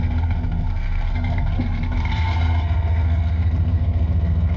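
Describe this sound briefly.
1964 Pontiac GTO Tri-Power's 389 V8 exhaust, heard close to the tailpipe, running at a steady low burble as the car creeps along at low speed.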